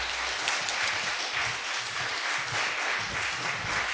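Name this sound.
applause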